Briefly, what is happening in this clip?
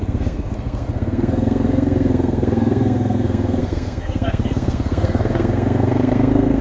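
Motorcycle engine running as the bike pulls away from a stop and rides on, its pitch rising and falling a few times as it goes through the gears.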